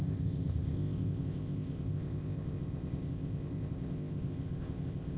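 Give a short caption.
Boeing 737-800's CFM56-7B turbofan engines at takeoff thrust, heard inside the cabin over the wing during the takeoff roll: a loud, steady, deep rumble with a faint steady whine above it.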